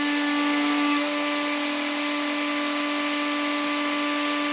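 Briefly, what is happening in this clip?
Electric motor running at a steady speed with a steady hum.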